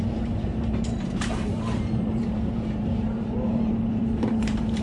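Steady mechanical hum holding one constant pitch over a low rumble. There are a few sharp clicks and faint distant voices.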